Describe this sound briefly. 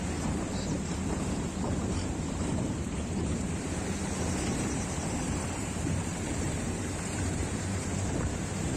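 Wind buffeting the microphone over a steady low boat-engine hum.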